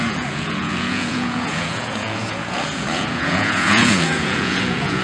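Several motocross bikes' engines revving on the track, their pitch rising and falling with throttle and gear changes. One bike swells loudest about four seconds in, its pitch climbing then dropping.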